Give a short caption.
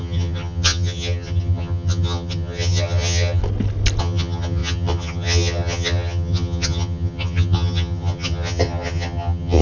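Close-miked chewing and wet mouth sounds of someone eating soft samosa chaat with ghugni (chickpea curry), broken by scattered sharp clicks.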